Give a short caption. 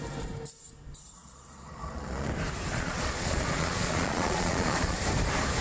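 A DB double-deck regional train rolling away along the platform, its wheels running on the rails. After a cut, an ICE high-speed train approaches fast over a steel truss bridge.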